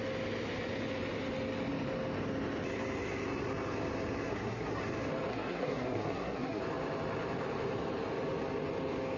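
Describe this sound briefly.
A dredging vessel's engine running steadily.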